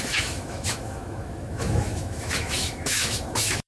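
Bedding being handled: cloth rustling and swishing as quilts are pulled off a bed from under a mosquito net, with a few short knocks. The sound cuts off abruptly near the end.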